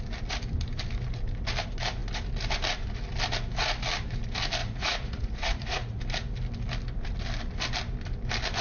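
ShengShou 8x8x8 puzzle cube being turned fast by hand: a quick, irregular run of plastic clicks and scraping as the layers slide and snap into place.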